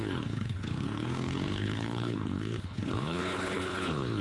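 MRF 140 TTR pit bike's small four-stroke single-cylinder engine revved up and eased off three times as it is ridden. Each time the pitch climbs, holds briefly, then falls away.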